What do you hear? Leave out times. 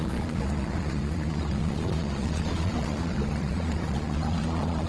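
Steady low rumble of wind and water at the shoreline, with wind buffeting the microphone.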